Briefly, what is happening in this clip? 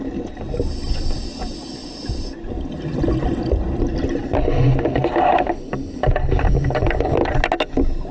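Scuba diver breathing through a regulator underwater.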